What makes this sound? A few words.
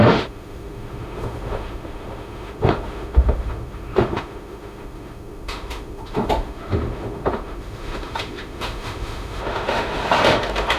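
handling noise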